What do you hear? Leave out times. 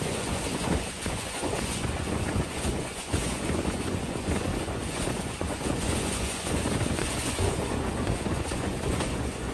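Passenger train coach running at speed, heard at an open door: a steady rushing of wheel-on-rail rolling noise mixed with wind buffeting the microphone.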